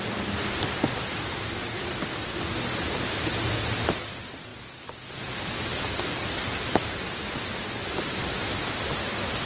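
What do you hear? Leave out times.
Steady rain falling on wet ground, with single drops splashing here and there.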